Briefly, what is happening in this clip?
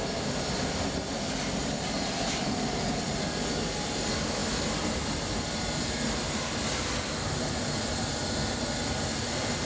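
Biomass pellet burner under test, firing a long open flame from its burner tube: a steady, loud rushing noise of flame and forced air that holds constant throughout.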